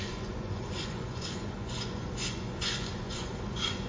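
A carrot being twisted against the stainless steel blade of a handheld spiral slicer, shaving off curls in a series of short rasping scrapes, about two a second.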